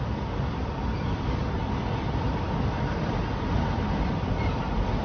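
Freight train cars, autoracks and boxcars, rolling past a grade crossing: a steady low rumble that grows a little louder, with a faint steady tone above it.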